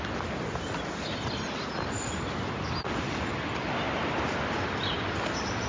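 Steady rushing outdoor noise, with small birds giving short high chirps several times and a few faint clicks.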